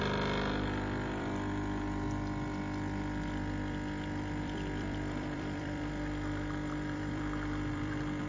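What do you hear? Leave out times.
Espresso machine pump humming steadily while it pushes water through the portafilter to brew a coffee.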